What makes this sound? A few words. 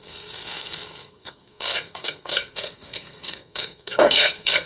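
spoon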